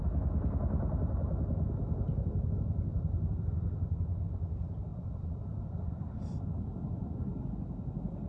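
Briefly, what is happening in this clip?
Firefighting helicopter's rotor beating in a rapid, steady chop, slowly growing fainter.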